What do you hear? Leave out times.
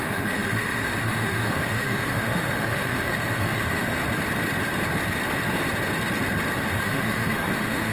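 Onboard sound of a 120 Champ Lite dirt racing car under way on the track: its small engine runs hard and steady with a constant rushing noise over it, without clear revving up or down.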